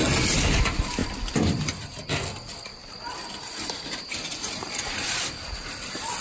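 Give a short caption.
Corrugated metal roofing sheets used as snake cover being handled and lifted off dry grass.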